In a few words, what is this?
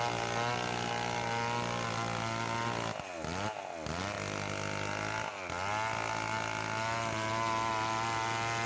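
chainsaw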